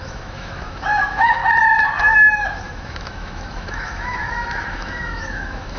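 Roosters crowing: a loud crow about a second in and a fainter one about four seconds in.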